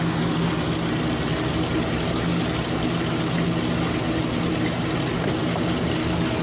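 Steady low mechanical hum with an even hiss, like a running fan or motor.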